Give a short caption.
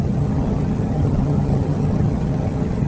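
Steady drone of a Mercedes-Benz Actros SLT heavy-haul truck cruising under load, heard from inside the cab: diesel engine and road noise.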